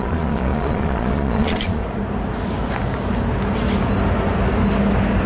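Diesel locomotives of an approaching freight train: a steady low engine drone that grows louder toward the end, over a broad rumble.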